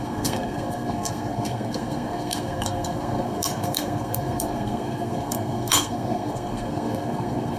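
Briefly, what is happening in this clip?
Steamed blue crab shells cracking and snapping as they are broken apart by hand: scattered sharp cracks.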